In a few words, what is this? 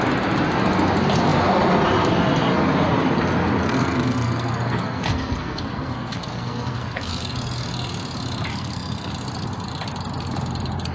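car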